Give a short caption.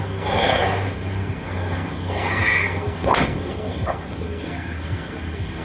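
Golf driver striking a teed ball.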